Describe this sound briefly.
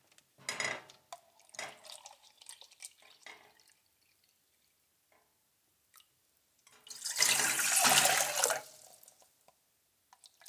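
Water poured and splashing into a glass measuring cup and a metal saucepan, in several separate pours with short gaps.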